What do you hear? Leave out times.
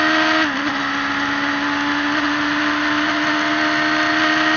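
Turbocharged Saker sports car's engine at racing speed, heard from inside the cockpit.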